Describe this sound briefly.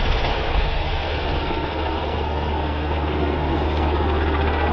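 Steady rumble of military helicopter rotors and turbine engines in flight, an NH90 among them.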